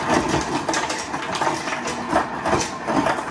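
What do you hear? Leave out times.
Kitchen clatter while a drink is mixed.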